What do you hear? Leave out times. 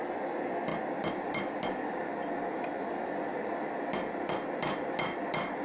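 Hammer forging red-hot railroad-spike steel on an anvil.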